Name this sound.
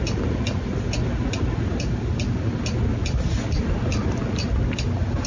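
clock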